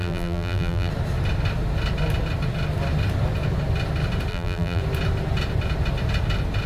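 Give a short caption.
Bombardier Innovia APM 100 rubber-tyred people-mover car running along its guideway.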